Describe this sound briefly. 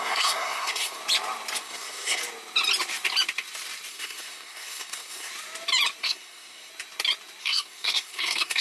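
A rooftop tent being folded shut and its travel cover pulled over: irregular clusters of clicks, knocks and rustles from canvas and frame being handled, with occasional short squeaks.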